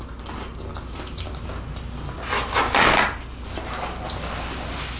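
Soft chewing, then about three seconds in a loud, brief rustling rip as a sheet of paper towel is pulled off and handled.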